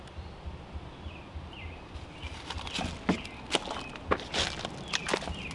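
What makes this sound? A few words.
compost handling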